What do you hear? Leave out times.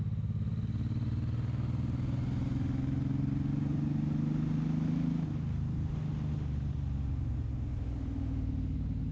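Suzuki M109R's large V-twin engine running under way.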